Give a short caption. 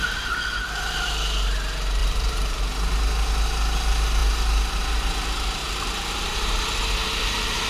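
Go-kart engine running under the driver, its pitch rising and falling as it speeds up along the straights and slows for the corners, over a heavy low rumble.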